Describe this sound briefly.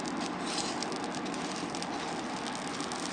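Charcoal fire in a brick furnace burning hard, a steady rushing noise with crackling sparks.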